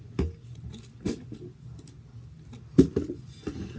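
Several sharp knocks and thumps as a plastic water bottle is handled and moved about; the loudest knock comes about three seconds in.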